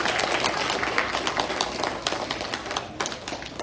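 A roomful of children clapping, the applause thinning out and stopping about three seconds in.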